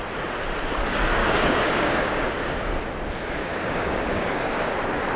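Ocean surf breaking and washing up the beach, swelling a little about a second in, with wind buffeting the microphone.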